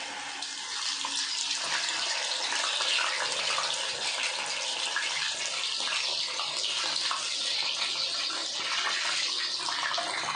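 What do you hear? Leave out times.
Battered chicken-and-potato pieces deep-frying in hot oil.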